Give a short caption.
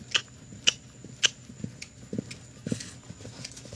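Horse walking on a dirt arena.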